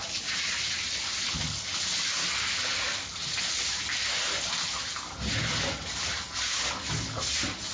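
Water gushing from a hose onto a wet concrete floor, a steady splashing hiss. From about halfway through, a long-handled broom scrubs the wet floor in regular strokes, a little under two a second.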